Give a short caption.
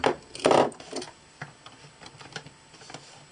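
Scattered clicks, taps and scrapes of a small screwdriver and wires being handled at a circuit board's screw terminal.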